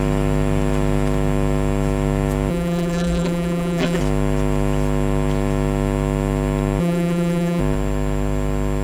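Steady electrical mains hum with a buzzy stack of overtones, a faint click about four seconds in.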